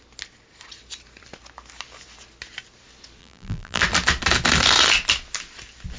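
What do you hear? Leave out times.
A deck of cards being handled and shuffled: scattered light clicks and taps.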